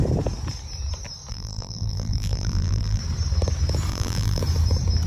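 Insects chirping faintly outdoors: a high, thin, pulsing trill that sets in about a second in and holds steady, over a low rumble of wind. A brief rustle at the start.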